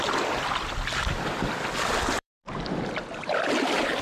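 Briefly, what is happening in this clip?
Shallow seawater splashing and sloshing around a wading angler's hands and legs, with small surf noise.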